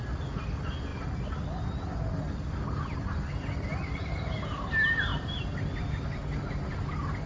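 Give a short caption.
Birds chirping and calling over a low steady background noise.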